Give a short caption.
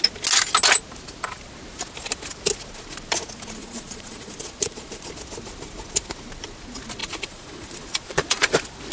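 Metal parts and hand tools being handled against machine tables: scattered clicks, taps and clinks.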